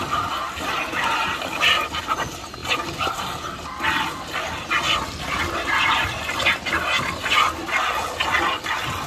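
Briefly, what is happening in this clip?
A cow being milked by hand: quick squirts of milk streaming into a bucket, one after another in a steady run.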